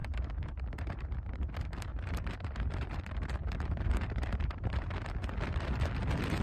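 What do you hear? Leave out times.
Wind buffeting the microphone.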